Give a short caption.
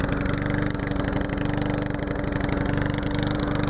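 Walk-behind lawn mower's small engine running steadily at one constant speed.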